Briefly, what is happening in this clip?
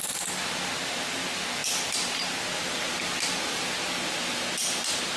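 Click-type torque wrench tightening small-block Chevy 350 cylinder head bolts in the first stage at 25 foot-pounds.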